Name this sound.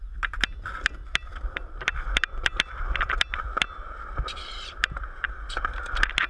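skateboard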